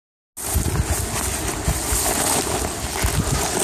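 Handling noise from a phone's microphone as the phone is held and moved: rustling with irregular low thumps, starting about half a second in.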